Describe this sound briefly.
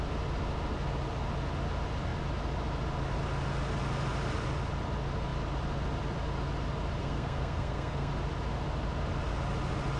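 Helicopter in flight: steady, loud engine and rotor noise with a constant low hum that does not change in level.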